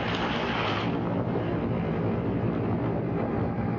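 Small electric RC plane's motor and propeller running steadily in flight, heard from a camera on board, with wind rushing over the microphone. The wind rush eases about a second in.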